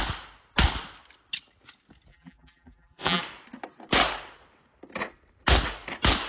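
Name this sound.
handgun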